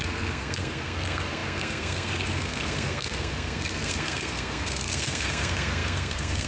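Thin plastic bag crinkling and flaky puff pastry crackling as a hand breaks the pastry apart, with the crackles thickest in the second half. A steady low hum runs underneath.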